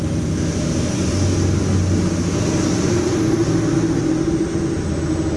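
Steady low background rumble with a hiss over it, like distant road traffic.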